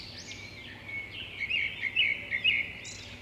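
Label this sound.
bird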